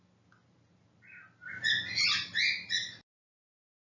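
Short high-pitched animal chirps in a quick run, starting a little over a second in and cutting off suddenly about two seconds later.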